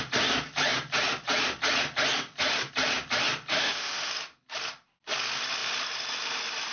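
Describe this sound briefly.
Cordless SDS hammer drill boring through a brick-and-block cavity wall with a metre-long masonry bit.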